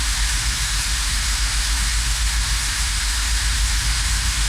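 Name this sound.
film projector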